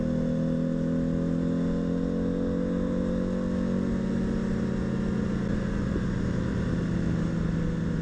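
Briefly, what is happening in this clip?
Suzuki Bandit 600's inline-four engine and exhaust running at steady riding revs.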